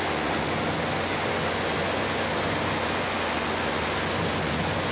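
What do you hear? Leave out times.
Light high-wing spotter plane's piston engine and propeller droning steadily with rushing wind noise, heard from inside the cabin.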